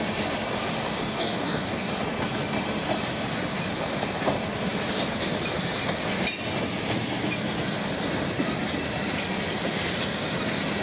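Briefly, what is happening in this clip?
Empty coal hopper cars of a freight train rolling past: a steady rumble of steel wheels on the rail.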